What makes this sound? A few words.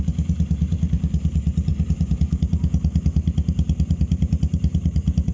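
motorcycle exhaust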